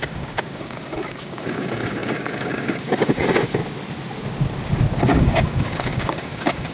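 Live crayfish and a mesh trap clattering against a hard plastic tub as the trap is emptied: scattered sharp clicks, with two short rattling bursts, the louder one about five seconds in.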